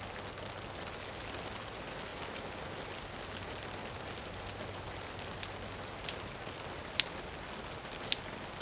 Sound effects > Natural elements and explosions
Rain falling on a porch. Large raindrops dripping. Rain is medium-hard. Recorded with the AT875R Stereo microphone on a Zoom H6